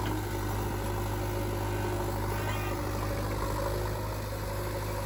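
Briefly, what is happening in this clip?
JCB 3DX backhoe loader's diesel engine running steadily while the backhoe arm digs.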